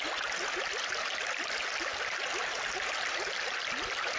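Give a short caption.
Water trickling and bubbling steadily, with many small bubbles rising through it.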